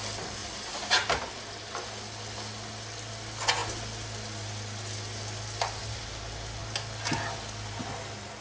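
Chicken kebab mince sizzling as it fries in a little oil in a non-stick frying pan. Pieces are turned over with a spatula, giving about half a dozen short taps and scrapes of the utensil on the pan.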